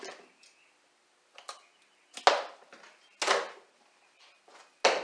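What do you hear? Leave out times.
Small objects being handled and set down on a wooden workbench.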